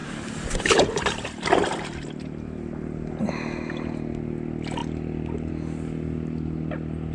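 Water splashing and sloshing in two loud bursts about a half and one and a half seconds in, as the just-caught crappie goes into the water, then a steady low mechanical hum.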